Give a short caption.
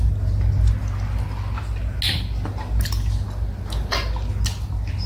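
Close-miked mouth sounds of eating by hand: chewing and finger-licking with scattered wet clicks and smacks.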